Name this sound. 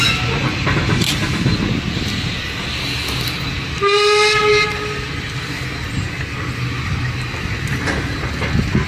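locomotive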